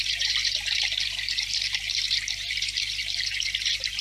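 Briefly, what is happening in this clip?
A garden water feature: a thin stream of water falling from a wooden trough into a small basin, trickling steadily without a break.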